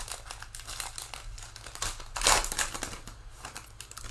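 The wrapper of a football trading-card pack crinkling and tearing as it is ripped open and the cards are slid out. There is a louder rustle about halfway through and a short knock at the very end.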